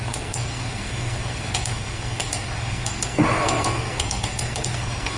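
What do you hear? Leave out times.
Sharp clicks of someone working a computer: a few single and paired clicks.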